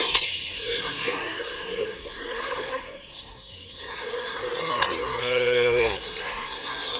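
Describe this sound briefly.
Cow mooing.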